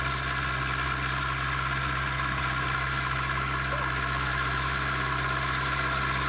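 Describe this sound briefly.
Two tractor diesel engines in turn.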